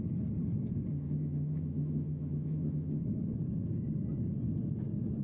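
Steady low rumble of a Boeing 737 airliner's jet engines and rushing air, heard inside the passenger cabin during the climb just after takeoff.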